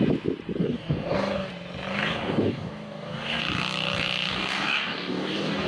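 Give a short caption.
Engine of a modified off-road competition vehicle revving hard as it drives through a muddy course, its pitch rising and falling with the throttle.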